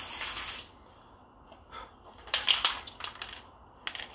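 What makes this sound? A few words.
spray can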